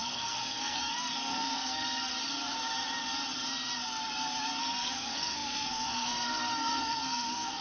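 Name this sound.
drone motors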